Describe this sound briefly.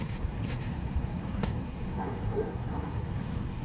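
Fingers working loose black dirt and handling a freshly dug eagle button right at the microphone: scratchy rustles and a few sharp clicks over a steady low outdoor rumble.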